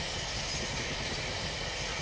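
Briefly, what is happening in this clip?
Container wagons of a freight train rolling past on the rails: a steady rumble of wheels with a continuous high-pitched ringing from the wheels.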